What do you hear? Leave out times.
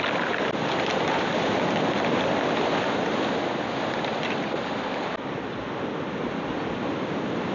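Sea surf washing against a rocky shore, mixed with wind, as a steady rushing noise that changes level abruptly several times.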